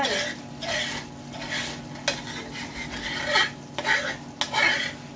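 A metal spoon stirring and scraping a thick rice mixture in a nonstick skillet, in repeated strokes about every half second, with an occasional sharp clink of the spoon on the pan. The stirring stops shortly before the end, leaving a steady low hum.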